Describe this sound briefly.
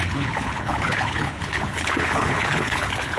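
Water splashing and sloshing as people wade through a shallow pond, dragging a fishing net through the water, with faint voices.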